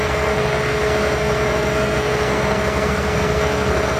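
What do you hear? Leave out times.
Cummins ISC diesel engine of a 2005 Kenworth T300 bucket truck running steadily, with the steady whine of the hydraulic pump as the Hi-Ranger TCX55 boom is raised.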